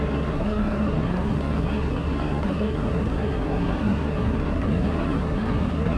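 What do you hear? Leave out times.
Yamaha FZ-07's 700 cc parallel-twin engine, breathing through a Yoshimura R77 full exhaust, pulling hard on a top-speed run.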